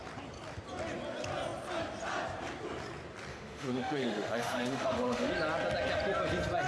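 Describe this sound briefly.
Futsal ball being kicked and bouncing on an indoor court, with players' voices calling out, echoing in a large hall.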